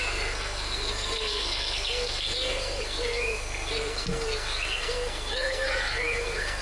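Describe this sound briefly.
Many songbirds singing at once, a dense mix of chirps and trills, with a low bird call hooting over and over beneath them for long stretches.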